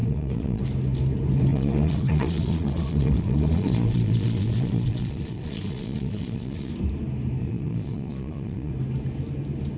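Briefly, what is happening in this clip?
Intercity train running along the track, heard from inside the carriage.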